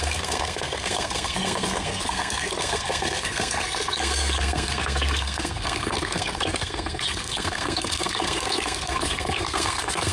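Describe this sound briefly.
A basinful of ducklings peeping constantly in many overlapping short calls, with the patter and scrabble of their feet on the plastic basin.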